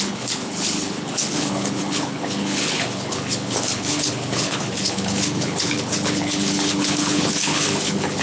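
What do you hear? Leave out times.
Basset hound and beagle scuffling on a tiled floor.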